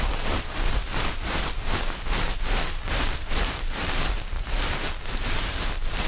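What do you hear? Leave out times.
The fluffy cotton puff (bonten) of an ear pick brushing over the ear of a binaural 3Dio microphone.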